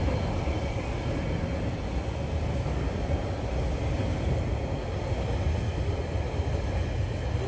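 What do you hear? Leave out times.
Freight train wagons, flat wagons and coal hoppers, rolling past with a steady rumble and rattle of wheels on rail.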